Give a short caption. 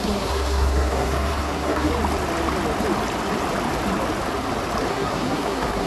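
Water running and trickling steadily over rocks in a small cascade into a garden pond.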